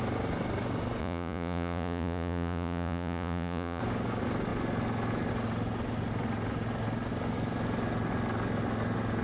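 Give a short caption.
ATV engine running steadily at cruising speed, heard from on board while riding, with a constant drone and no changes in pitch.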